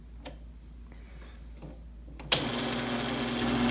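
ASR-33 Teletype switched on about two and a half seconds in: a sharp click, then its motor starts and runs with a steady mechanical hum.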